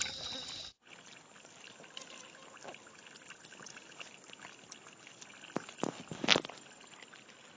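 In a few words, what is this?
insects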